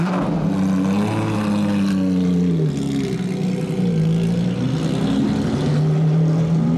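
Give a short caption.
Porsche 911 RSR race car's mid-mounted 4.0-litre flat-six idling steadily.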